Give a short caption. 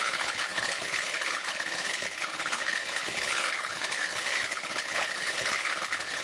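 Electric hand mixer running steadily with a high whine, its beaters whirling through liquid cake batter in a glass bowl, with light clinks of the beaters against the glass.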